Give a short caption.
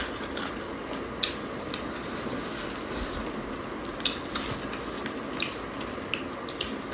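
Close-miked mukbang eating sounds: chewing and mouthfuls of rice and chicken curry, with frequent short, sharp smacks and clicks at an irregular pace over a steady faint hiss.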